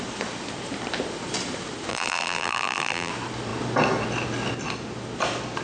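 A plate hitting a tile floor and clattering about two seconds in, with a few quick ringing knocks. A lighter clink near four seconds and another short knock later.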